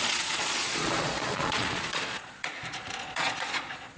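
Hot metal sheet pan of roasted tomatoes and tomatillos sizzling with a steady hiss as it comes out of the oven. The hiss fades about halfway through, and a handful of sharp metallic clicks and knocks follow as the pan and metal tongs touch.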